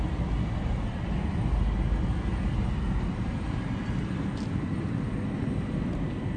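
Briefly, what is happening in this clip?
Steady airport apron noise of jet aircraft and ground equipment running, with a thin high whine throughout.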